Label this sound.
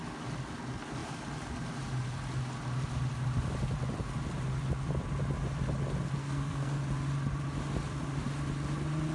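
motorboat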